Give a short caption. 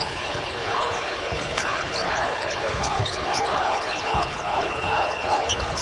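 Arena crowd noise during a live basketball game, with voices and cheering from the stands and a basketball being dribbled on the hardwood court in irregular thuds.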